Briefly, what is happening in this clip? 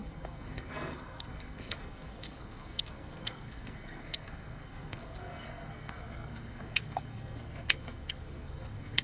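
A person eating up close.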